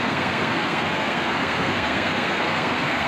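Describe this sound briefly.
Rushing water of a rocky stream and its cascades, a steady, loud rush of white water.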